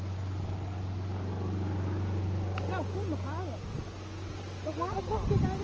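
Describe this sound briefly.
Boeing 787-8 Dreamliner's engines running at low taxi power as the airliner rolls along the runway after landing.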